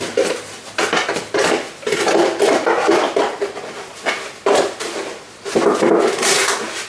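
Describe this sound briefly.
Small trowel stirring and scraping wet mortar mix inside an old milk jug.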